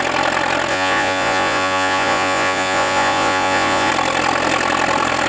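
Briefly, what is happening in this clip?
Zetor 7211 tractor's diesel engine running steadily as the tractor pushes through snow with its front blade.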